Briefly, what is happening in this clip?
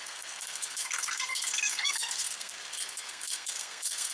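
A string of clear mini Christmas lights being threaded through the bars of a wire birdcage.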